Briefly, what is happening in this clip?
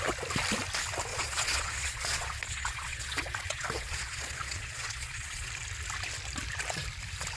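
Hands splashing and sloshing through shallow muddy water in irregular bursts, with small drips and clicks, over a steady low rumble.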